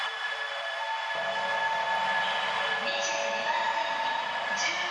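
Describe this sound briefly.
E3 series Shinkansen train standing at a station platform, giving a steady high whine over a constant rushing hum.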